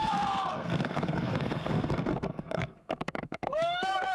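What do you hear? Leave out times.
Wind rushing loudly over a body-worn camera's microphone as a rope jumper free-falls and swings on the rope. The jumper lets out four long yells that rise and fall in pitch.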